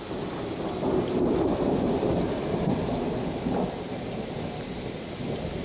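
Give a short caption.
Thunder rumbling.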